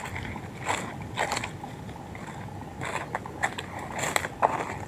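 Footsteps crunching and rustling through dry fallen rubber-tree leaves, in a run of short, uneven steps.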